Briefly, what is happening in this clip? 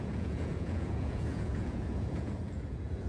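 Freight train of covered hopper cars rolling past at close range, its wheels running loud and steady on the rails.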